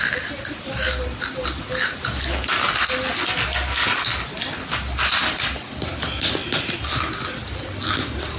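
Close-up chewing and crunching of food into the microphone, the jaw working about once a second, with a few sharper crunches about two-thirds of the way through.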